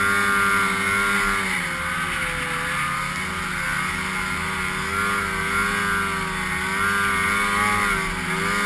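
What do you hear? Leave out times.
Snowmobile engine running under way, its pitch dipping and climbing back several times as the throttle eases and opens.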